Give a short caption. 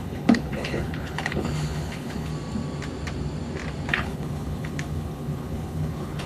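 Hand work in a truck's engine bay.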